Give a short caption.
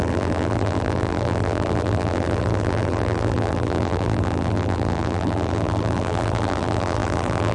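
Piper PA-18 Super Cub's piston engine and propeller droning steadily in flight, heard from inside the cabin.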